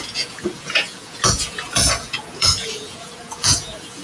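A pen stylus tapping on a tablet screen, about six sharp, irregularly spaced clicks as dots and letters are put down.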